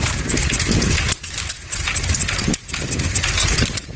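Small antique stationary engine with twin spoked flywheels running, with a steady low rumble and sharp metallic clicks at uneven intervals.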